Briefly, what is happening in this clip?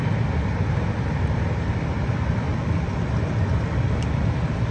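2007 Bard 3-ton wall-hung heat pump running in heat mode: a steady low hum from the compressor and outdoor fan.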